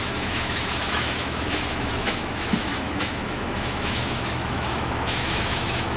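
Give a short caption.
Steady hissing noise over a low hum, kitchen background, briefly dipping now and then.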